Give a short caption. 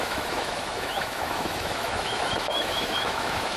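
Cattle and horses wading through a shallow river: a steady rush of moving water with many small splashes from their legs.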